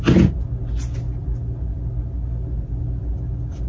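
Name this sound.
glue gun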